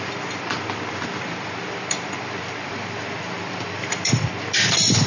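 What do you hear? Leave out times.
Handling sounds of canvas being pulled over a wooden stretcher frame: a few light clicks and knocks.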